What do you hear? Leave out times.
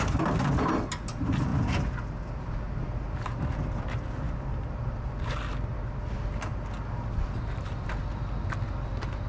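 Pieces of scrap clattering and banging as they are pulled from a pickup truck bed and thrown onto a scrap pile, in several separate crashes.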